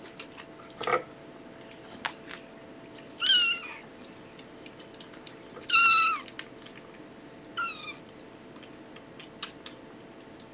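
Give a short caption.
Young kittens meowing.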